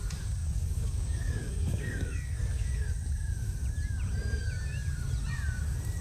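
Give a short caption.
Small birds calling continuously.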